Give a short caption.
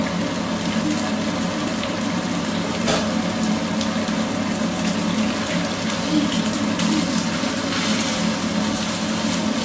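Beef entrecôte slices frying in oil in a nonstick frying pan over a raised flame: a steady sizzle with fine crackling.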